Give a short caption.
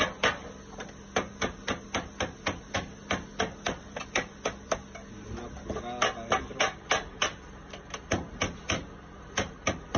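Small rubber mallet tapping sheet-metal counter flashing into place against a brick chimney.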